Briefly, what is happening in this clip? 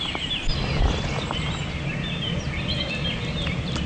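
Small birds chirping and twittering continuously, with a few sharp knocks.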